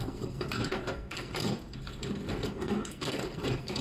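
Irregular plastic clicks and knocks from the Epson EcoTank ET-2711 printer's casing and rear panel being handled, with the loudest knock about one and a half seconds in.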